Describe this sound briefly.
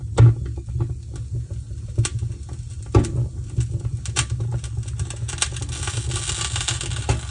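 Split-kindling fire burning in a wood stove: irregular sharp crackles and pops.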